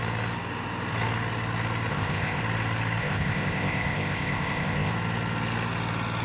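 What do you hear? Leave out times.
Diesel engines of two tractors, a Sonalika and a Powertrac, running steadily under load as one tows the other, stuck with a loaded trailer, through soft ploughed ground.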